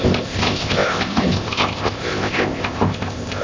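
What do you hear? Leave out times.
Narrow-gauge steam locomotive rolling slowly past at close range while shunting, its wheels and running gear clanking and knocking over a low rumble.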